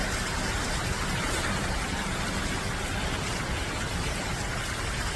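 Steady rushing noise of floodwater running through a street, mixed with rain and cars driving slowly through the water.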